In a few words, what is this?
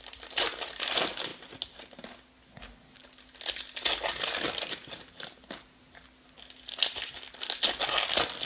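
card pack wrapper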